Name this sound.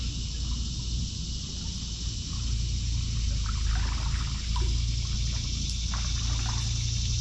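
kayak paddle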